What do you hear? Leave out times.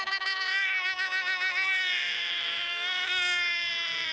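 One long, exaggerated high-pitched comic wail, a voice crying in falsetto.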